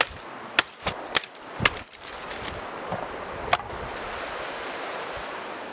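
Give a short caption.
Shallow river rapids rushing over rocks, a steady, even water noise.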